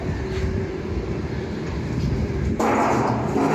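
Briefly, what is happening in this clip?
Light metal clinks and taps as the support rods and feed holder of a 4-foot satellite dish are fitted together by hand, over a steady low background noise.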